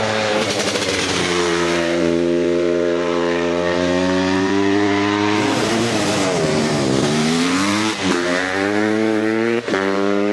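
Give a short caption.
Racing motorcycles accelerating hard up a hill climb course, one after another. Each engine revs up and drops in pitch at every gear change as the bike climbs.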